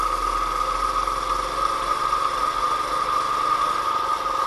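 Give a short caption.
Sears Roper mini bike's small engine running at a steady speed under way, holding one even pitch, with a few light rattles.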